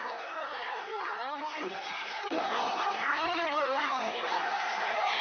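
A celebrating crowd of many voices shouting over one another, getting louder about two and a half seconds in.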